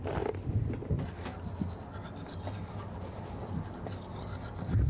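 Toothbrush bristles scrubbing against teeth: a quick, rasping rub, over a steady low hum. There is a short rustle about half a second in.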